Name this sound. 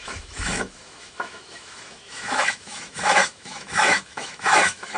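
hand plane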